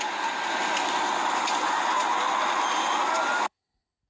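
Close-up phone recording of a house fire burning: a loud steady rushing noise with a few sharp crackles, cut off abruptly about three and a half seconds in.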